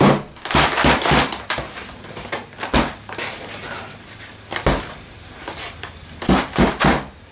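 Inflated foil wine-cask bladder (goon bag) being handled: a series of sharp crinkles and taps in clusters, with quieter gaps between.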